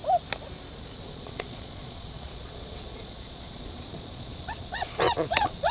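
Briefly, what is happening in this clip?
Newfoundland puppies whimpering and yipping in short, high cries.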